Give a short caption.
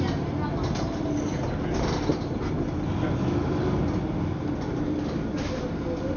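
Mercedes-Benz Citaro C2 hybrid city bus running.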